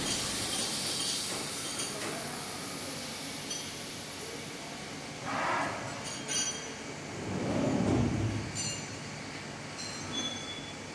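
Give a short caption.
Machine-shop noise from CNC machines turning camshafts.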